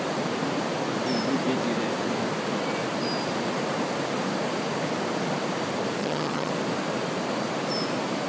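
Steady outdoor background hiss with no clear single source, with a few faint, short high chirps scattered through it.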